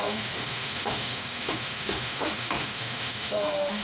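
Pork and sliced onions sizzling in oil in a frying pan, with a spatula scraping and knocking against the pan several times as they are stirred.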